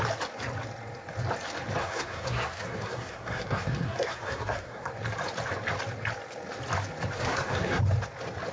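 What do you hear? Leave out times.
Hands washing cowpea leaves (kunde) in a plastic basin of water: swishing, dripping and splashing with small clicks, and several knocks against the steel sink.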